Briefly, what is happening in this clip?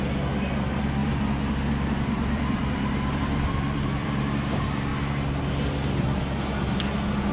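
A steady low machine hum running without change.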